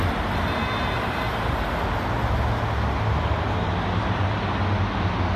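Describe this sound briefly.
Steady city street traffic rumble.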